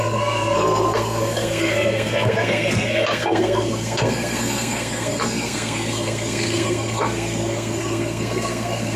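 JCB 3DX backhoe loader's diesel engine running steadily while its bucket tips soil into a steel tractor trolley. A few sharp knocks and clanks sound from the bucket and the falling earth, the loudest about three and a half seconds in and another near the end.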